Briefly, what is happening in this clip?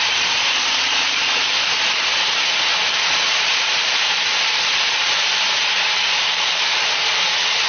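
Märklin model train running steadily over the metal track: a continuous mechanical running noise from the locomotive's motor and wheels.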